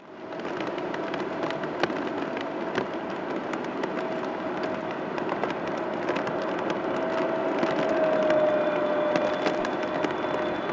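Boeing 777 with GE90 jet engines on final approach: a steady rushing jet drone with a held whine, fading in from silence at the start and loudest about seven and a half to eight and a half seconds in, with many small ticks over it.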